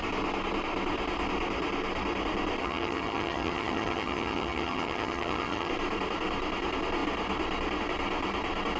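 Steady hiss of radio static from a spirit box sweeping through radio stations while the investigators listen for voices in it.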